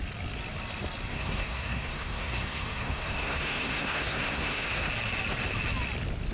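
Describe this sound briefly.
Electric recumbent trike riding over a rough dirt track: a continuous low rumble from the tyres on rough ground and the moving ride.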